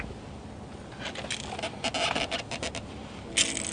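Hand-handling noises on a boat deck: a quick run of clicks and light scrapes, then a short rasp near the end, as the angler works with the catch and tackle.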